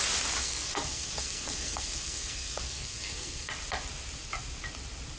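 Food sizzling in a stainless steel frying pan while a spatula turns it, the hiss strongest at first and fading. Light clinks and taps of kitchen utensils come every second or so, with two sharper clinks close together near four seconds in.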